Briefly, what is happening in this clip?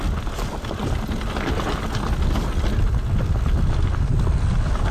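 Bicycle riding down a rough mountain trail: tyres rolling over stones and the bike rattling.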